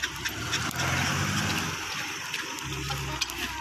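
A motor engine running nearby, a steady low hum that grows stronger twice, over scattered sharp clicks.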